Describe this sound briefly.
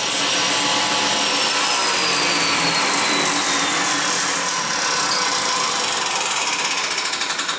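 Table saw with an 80-tooth carbide non-ferrous blade cutting through a thick solid aluminum bar, a loud steady cutting noise.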